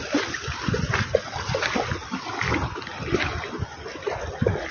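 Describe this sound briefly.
A Rottweiler wading and splashing through a shallow stream, its legs churning the water in quick, irregular splashes.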